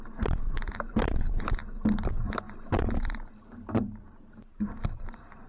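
Outrigger canoe (va'a) paddle strokes: the blade catches and pulls through the water with a splash about every three-quarters of a second, over a steady rumble of water and wind. The strokes ease off and the sound drops about three and a half seconds in.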